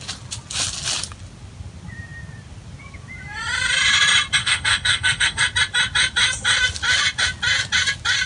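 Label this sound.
chicken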